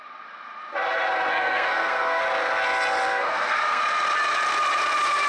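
CSX GE ES44AH diesel locomotive sounding its multi-note air horn, starting suddenly and loudly about half a second in, while the lead unit of an intermodal freight train rolls past close by. The horn chord changes partway through as the locomotive passes, over the rumble of the diesel engine and the train on the rails.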